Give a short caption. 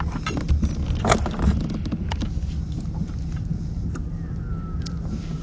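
Steady wind rumble on the microphone.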